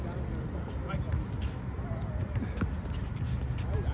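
Basketball game on an outdoor court: a steady low rumble with faint voices, and a few sharp knocks of the ball on the court, the clearest about three seconds in.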